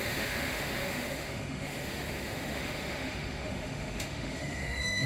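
Hiss of air from a Northern electric multiple unit standing at the platform, slowly fading, then a click about three and a half seconds in and a steady high-pitched whine from the train as it gets ready to pull away.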